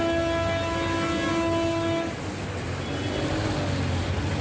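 A vehicle horn sounds one steady, held note for about two seconds, over the low hum of a running engine.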